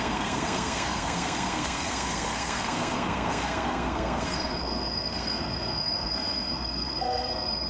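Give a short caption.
The SL Hitoyoshi steam-hauled train running on the rails.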